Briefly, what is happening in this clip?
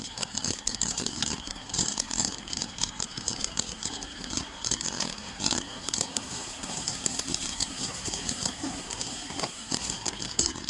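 Road bicycle at about 28 mph in a group ride: wind rushing over the bike-mounted camera's microphone and tyre noise on asphalt. Frequent sharp rattles and clicks come from the bike and its mount.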